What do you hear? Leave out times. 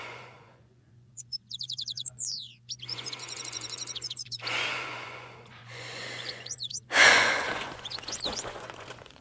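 A young woman sighing, long breathy exhalations several times over.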